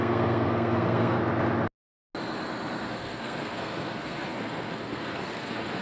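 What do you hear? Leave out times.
Steady drone of engine-room machinery running.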